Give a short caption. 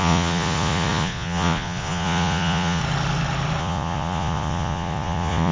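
Twin-turbo 454-cubic-inch V8 of a Holden Monaro drag car: idling.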